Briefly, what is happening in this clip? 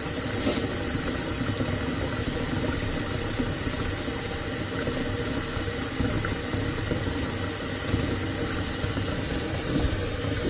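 Kitchen faucet running steadily into the sink, filling it to test whether the freshly snaked drain flows.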